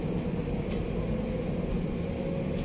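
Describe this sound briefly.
Scania Citywide city bus heard from inside the passenger cabin while driving: steady engine and road noise whose pitch rises and falls gently, with scattered short clicks and rattles.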